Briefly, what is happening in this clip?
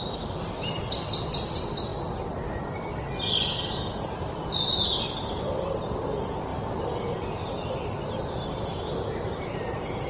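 Several songbirds chirping and trilling, including quick runs of rapidly repeated notes, over a low steady background noise.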